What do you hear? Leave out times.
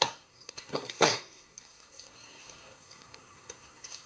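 Spoon and container handling while adding silk protein powder to the oil: a quick run of about five light taps or clicks.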